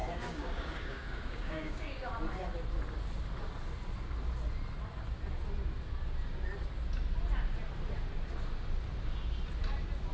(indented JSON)
{
  "title": "楊梅大成公有市場, Yangmei Dist. - Old market",
  "date": "2017-01-18 12:36:00",
  "description": "walking in the alley, Through the old market, Traffic sound",
  "latitude": "24.91",
  "longitude": "121.15",
  "altitude": "165",
  "timezone": "Asia/Taipei"
}